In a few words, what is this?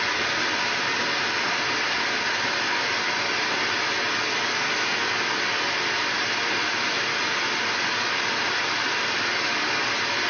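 shop vacuum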